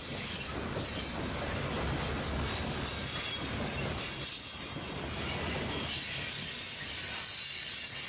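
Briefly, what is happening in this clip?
Cars of a loaded coal train rolling past, a steady rumble of steel wheels on rail with high-pitched wheel squeal running over it.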